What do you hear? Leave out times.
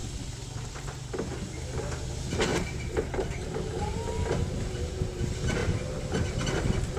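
Forklift running: a steady low engine hum with scattered clunks and knocks.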